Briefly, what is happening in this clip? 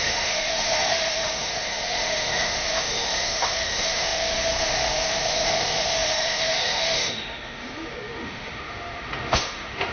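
Circular saw blade on a homemade saw bench spinning and cutting through wooden pallet boards, a steady whine under the loud noise of the cut.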